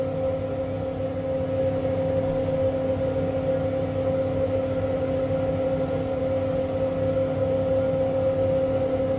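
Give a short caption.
A steady machine-like hum holding several even tones.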